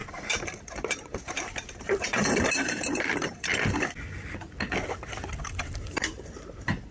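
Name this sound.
metal tubes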